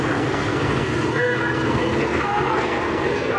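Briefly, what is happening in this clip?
Super sedan V8 engines racing on a dirt oval, the pack revving up and down as the cars pass and power through the turns.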